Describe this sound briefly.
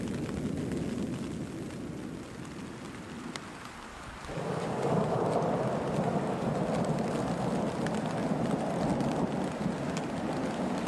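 Thunderstorm.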